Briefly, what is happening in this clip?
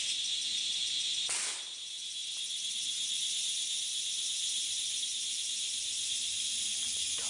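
A steady, high-pitched drone from a chorus of forest insects fills the air.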